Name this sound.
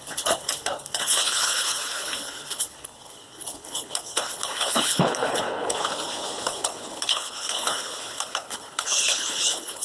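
RC car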